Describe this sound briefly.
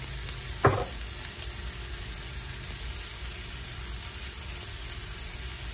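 Chicken breasts searing in a hot pan, sizzling steadily.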